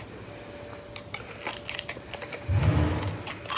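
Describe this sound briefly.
Light clicks, taps and rustling from handling a container of tiny pebble-like Jurassi Diet hermit crab food pellets.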